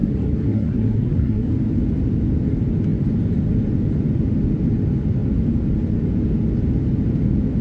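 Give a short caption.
Inside the cabin of an Airbus A330 in flight: the steady low noise of its Rolls-Royce Trent 700 engines and the airflow, heard from a window seat over the wing.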